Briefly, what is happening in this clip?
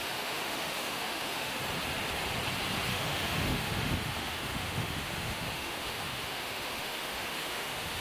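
Heavy tropical downpour, a steady dense hiss of rain falling on the road, the ground and the tree leaves.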